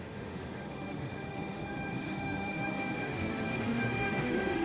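Trenitalia E.464 electric locomotive moving past at low speed, its traction equipment giving several steady high-pitched whines over the rumble of wheels on rail. It grows louder as it draws close.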